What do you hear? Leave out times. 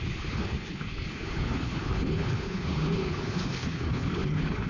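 Nissan Patrol 4x4's engine pulling the truck up a rocky off-road track, its note rising and falling as it works over the rough ground.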